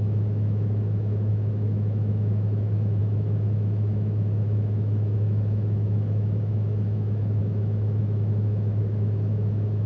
neoscenes: at 6000 meters, overflight
2 December 2011, 15:37